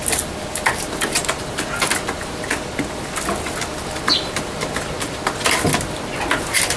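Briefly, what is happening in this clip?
Oriental turtle dove pecking seed off a wooden bird table: irregular light taps and clicks, coming in quick clusters with pauses between.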